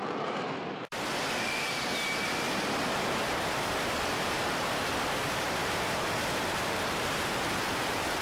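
AV-8B Harrier II jump jet hovering, its single Pegasus turbofan blasting thrust downward through the swivelled nozzles: a loud, steady jet roar with a faint whistle about one and a half seconds in. Before that, a quieter jet roar cuts out briefly about a second in.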